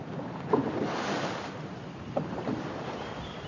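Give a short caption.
Oars splashing through river water as a small rowing boat is pulled along.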